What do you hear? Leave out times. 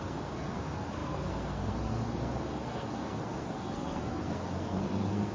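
Steady outdoor background of river water and wind.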